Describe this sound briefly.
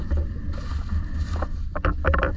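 Low rumble of wind buffeting an action camera's microphone.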